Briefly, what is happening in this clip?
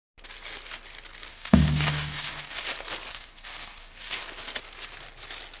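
Cutlery clinking against dishes at a meal.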